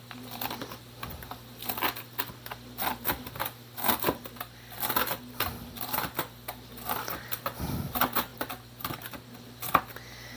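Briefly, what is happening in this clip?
Kitchen knife chopping crisp-cooked bacon on a plastic cutting board.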